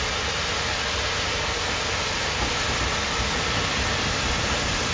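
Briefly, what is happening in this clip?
Steam locomotive hissing steam in a steady, even rush, with a low uneven rumble underneath.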